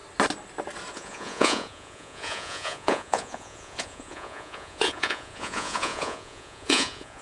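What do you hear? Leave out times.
Stainless steel camp cookware being handled on a table.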